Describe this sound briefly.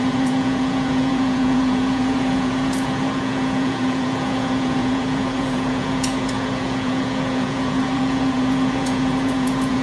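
Steady machine hum with a strong low tone.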